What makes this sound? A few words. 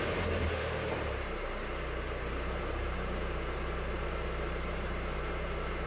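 car engine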